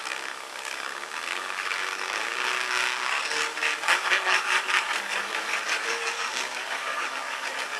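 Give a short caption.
Small stepper motor of a converted KATO Chibiloko model steam locomotive running its two-coach train slowly along the track. It makes a faint whine that jumps up and down in pitch in distinct steps, since its pitch follows the motor's step rate and so the speed. Over it comes a light rattle of the little wheels on the rails.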